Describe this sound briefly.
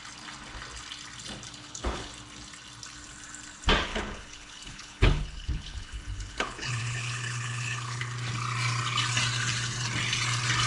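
Kitchen faucet running into a stainless steel sink.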